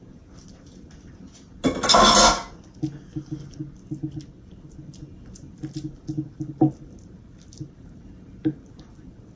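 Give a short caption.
A metal pot and spoon scraping as cauliflower mash is scooped out onto a casserole dish: soft scattered clicks and scrapes.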